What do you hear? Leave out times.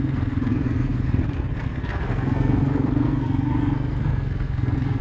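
Quad bike engine running steadily under way over rough paddock ground.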